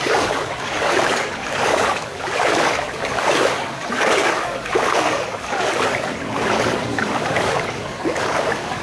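Legs wading through knee-deep floodwater, splashing and sloshing with each step in a steady walking rhythm, about a step every three quarters of a second.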